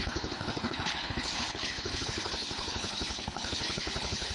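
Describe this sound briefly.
Engine-driven homemade circular saw bench running under load, its large blade ripping lengthwise through old mahogany logs, with the motor's fast, even pulsing under the cutting noise. The sound of the cut shifts several times as pieces are fed and finished.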